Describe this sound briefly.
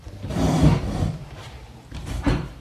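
Irregular knocks, rubs and scrapes from handling a folding table with a hard plastic (HDPE) top and metal legs as it is shifted and worked on from underneath.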